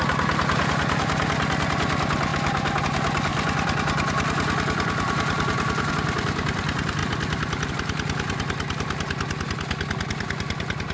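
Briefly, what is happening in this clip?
Kubota ZT155 single-cylinder diesel engine of a two-wheel walking tractor running under load, a fast, even chugging, as it drags its cage wheels and levelling board through paddy mud.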